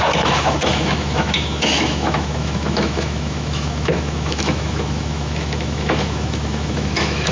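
Scattered light metallic clicks and taps of a hand tool working the bolt of a motorcycle footpeg as it is snugged down, a few irregular clicks over a low steady hum.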